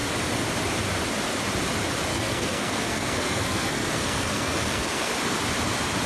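Water rushing over a rock ledge in a small stream waterfall: a steady, even rush of falling water.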